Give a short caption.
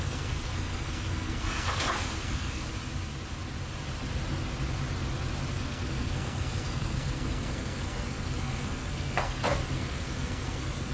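Lamb frying in a pan, a steady sizzle over the constant low hum of the ship's galley. A few sharp metal clinks and clatters of utensils and pans are heard during it.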